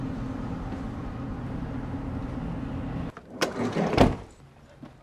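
A motor vehicle running with a steady low hum, cut off abruptly a little over three seconds in. About half a second later comes a brief loud clatter.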